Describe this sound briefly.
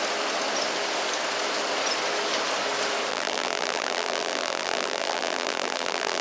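Steady rush of flowing river water.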